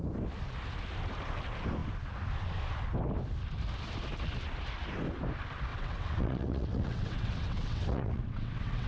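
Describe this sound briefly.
Wind buffeting an action camera's microphone during a fast ski run, with skis scraping over icy snow.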